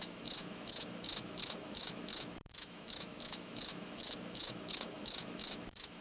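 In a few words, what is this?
cricket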